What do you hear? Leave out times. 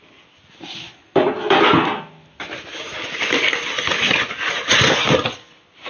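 Cardboard and plastic packaging crinkling and crumpling as it is handled. The noise comes in irregular bursts.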